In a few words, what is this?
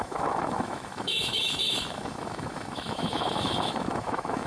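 vehicle horn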